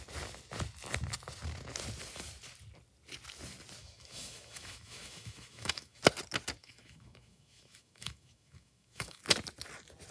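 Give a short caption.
Hands squeezing and handling a foam squishy toy, giving irregular soft rustles, taps and crinkles.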